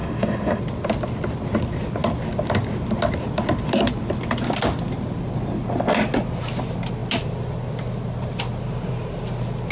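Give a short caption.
Metal barrel-bolt gate latch on a wooden shed door being worked and the door pulled open: a scatter of sharp metallic clicks and clanks.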